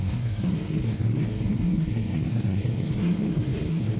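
Steady low rumble of road traffic on a rain-wet city street, with a constant hiss over it.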